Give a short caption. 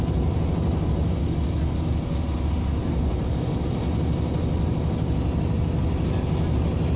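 Inside a moving city bus: the engine and road noise make a steady low rumble as the bus drives along.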